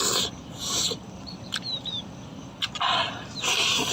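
A person biting into and chewing a grilled meat leg, with wet mouth and breathing noises coming in several short bursts.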